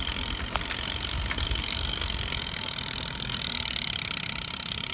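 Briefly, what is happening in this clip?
Wind and handling rumble on a phone's microphone while moving along a paved path, over a steady high hiss.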